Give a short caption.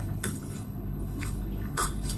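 Cutlery clicking and scraping against a bowl while eating ramen noodles.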